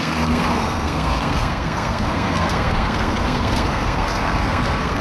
Soundscapes > Urban
car sound 3
Car, passing, studded